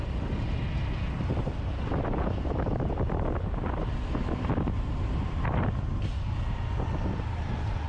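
Wind buffeting the microphone on a moving motorbike: a steady low rumble of wind and road noise with the ride's traffic underneath.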